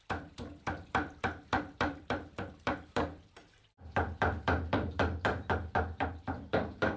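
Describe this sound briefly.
Kitchen knife shaving thin slices off a fresh bamboo shoot.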